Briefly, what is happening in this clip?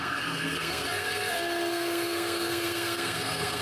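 CNC wood lathe running, its motors humming steadily while it turns a wooden spindle.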